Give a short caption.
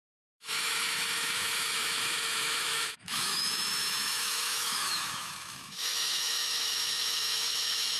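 A few sharp taps of a chisel on wood.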